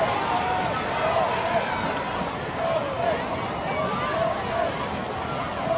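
Football crowd: many spectators' voices talking and calling out at once, steady throughout.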